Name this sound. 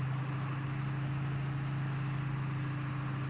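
forklift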